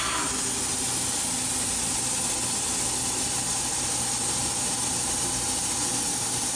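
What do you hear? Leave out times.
Daewoo DMV-500 CNC vertical machining center homing its axes to the reference position.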